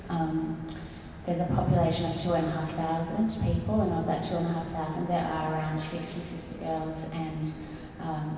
neoscenes: Talking Blak - Tony Birch - neoscenes: Talking Blak - Bindi Cole